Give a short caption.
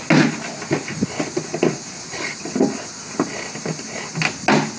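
Plastic 5-gallon water bottle knocked, bitten and shoved about by a Rottweiler: irregular knocks and scuffs.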